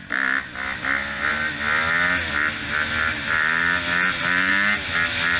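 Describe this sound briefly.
Dirt bike engine heard from the rider's helmet.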